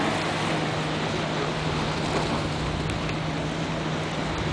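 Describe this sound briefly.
A distant small engine drones steadily, its pitch sliding up and down, under a constant hiss of wind and surf.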